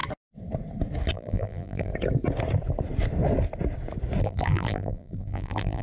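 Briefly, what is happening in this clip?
Underwater sound as picked up through a camera housing: a muffled sloshing rumble of moving water with many scattered sharp clicks and knocks.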